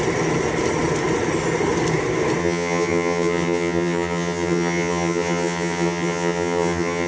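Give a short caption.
Propane chile roaster running.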